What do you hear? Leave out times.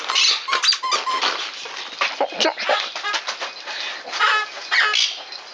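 Dogs tearing open gift-wrapped presents: wrapping paper crinkling and ripping in quick bursts.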